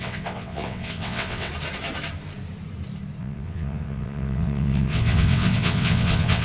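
Red onion being grated on a metal box grater: quick repeated rasping strokes that pause near the middle and then resume louder.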